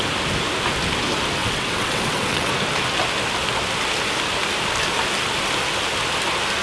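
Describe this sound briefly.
Thunderstorm: heavy rain falling steadily, with rolling thunder rumbles.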